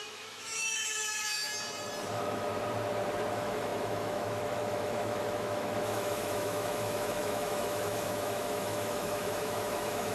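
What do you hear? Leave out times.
Round-rod sanding machine running with a curved wooden chair rod fed through its sanding head.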